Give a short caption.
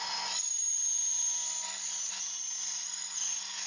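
Laguna bandsaw running and cutting wood fed along its fence: a steady motor hum under the hiss of the blade through the wood, with a thin high whine over it.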